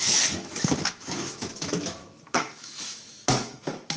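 Handling clatter of a white plastic brewing bucket and its lid being moved about, with rustling and a series of sharp knocks.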